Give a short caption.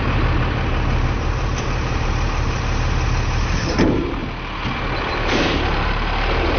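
New Way automated side-loader garbage truck's engine idling steadily, with scattered knocks and clatter as trash in the hopper is shifted by hand.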